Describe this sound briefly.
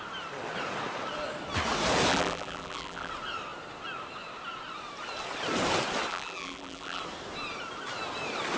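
Seaside ambience.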